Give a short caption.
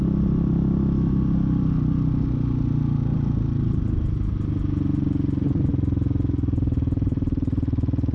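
Hawk 250 dual-sport motorcycle's single-cylinder four-stroke engine running on the move, its pitch rising and falling with throttle and gear changes.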